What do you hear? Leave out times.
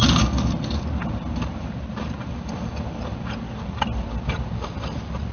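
Mostly near silence.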